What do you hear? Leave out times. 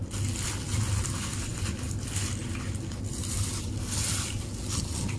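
Eating by hand: a thin plastic food glove and the paper wrapping crinkle and rustle in irregular short bursts as rice is gathered, with soft chewing, over a steady low hum.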